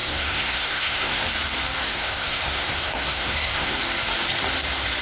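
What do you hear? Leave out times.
Sliced onions, green chillies and ginger-garlic paste sizzling steadily in hot oil in an iron kadai, stirred with a wooden spatula.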